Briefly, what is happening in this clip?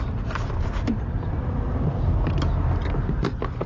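Plastic engine-bay fuse box lid being unclipped and lifted off: a series of sharp plastic clicks and rattles.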